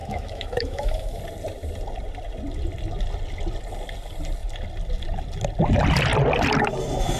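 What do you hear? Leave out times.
Scuba regulator breathing underwater.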